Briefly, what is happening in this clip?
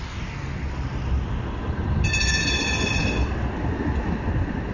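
Stadler Citylink tram-train approaching and passing close by on street track.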